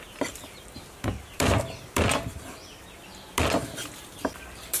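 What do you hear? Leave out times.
A heavy kitchen knife chopping raw chicken into pieces on a round wooden chopping block.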